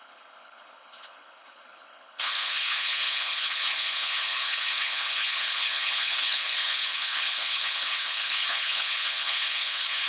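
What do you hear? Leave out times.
Compressed air hissing through a model diagonal paddle steamer engine.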